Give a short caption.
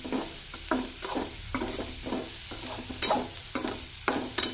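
Steel slotted spoon scraping and stirring an onion, green chilli and peanut tempering around an aluminium kadai, with the oil sizzling underneath.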